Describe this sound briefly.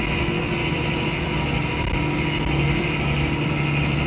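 Farm tractor's diesel engine running steadily under load, heard from inside the cab.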